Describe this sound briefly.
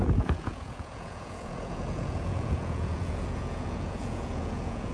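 Trane XE1200 air conditioner outdoor unit running after startup: a steady compressor hum under the rushing noise of the condenser fan. There are a few louder surges.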